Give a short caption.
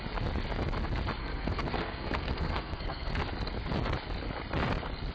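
Heavy wind buffeting on the microphone of a bicycle-mounted camera while riding, with knocks and rattles from the road coming through the mount.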